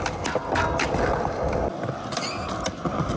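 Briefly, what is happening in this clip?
Skateboard wheels rolling on concrete with sharp clacks of the board, and the deck sliding along a metal rail in a boardslide.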